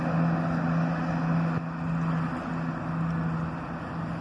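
Diesel passenger train running past, a steady engine hum under a constant rush of wheel and track noise.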